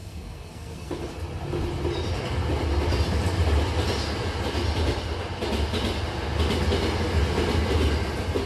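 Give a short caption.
Hankyu Kobe Line train running, heard from inside the car by the doors: a low rumble and wheel clatter build up.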